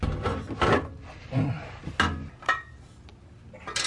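Hand tools and a steel exhaust pipe knocking, scraping and rubbing as a catback exhaust is bolted up under a car, with a short metallic ring about two and a half seconds in.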